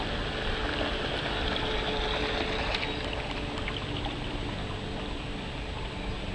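Radio-controlled model speedboat's motor running faintly at a distance, a thin steady hum under a constant hiss of wind and rippling water.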